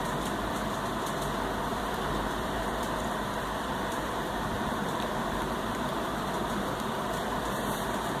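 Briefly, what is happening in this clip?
Steady, even background hum and hiss that does not change, with no speech.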